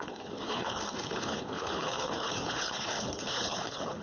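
Cardboard box and packaging being handled and pried at, with irregular crinkling, scraping and small clicks as someone tries to get it open.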